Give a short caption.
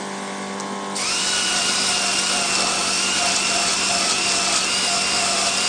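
Corded electric chainsaw cutting down through a thick wooden table-top panel: a steady motor whine that wavers in pitch as the chain works through the wood.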